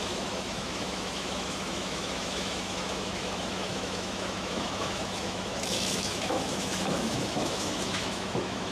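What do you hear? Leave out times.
Steady rush of running water over a low steady hum.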